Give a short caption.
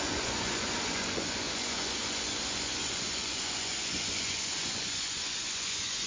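Rail grinding train URR-112-5A grinding the rails as it rolls past: a loud, steady hiss with a low rumble underneath.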